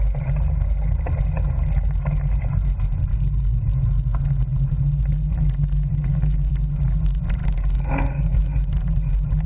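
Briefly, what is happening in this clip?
Mountain bike riding a dirt trail, heard from a camera mounted on the bike or rider: a steady low wind and road rumble with stretches of clattering from the bike over the bumpy ground.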